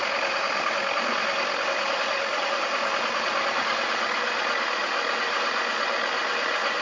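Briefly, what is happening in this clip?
The small electric motor of a Wacky Washer toy washing machine running steadily as its drum spins, an even, unbroken mechanical hum.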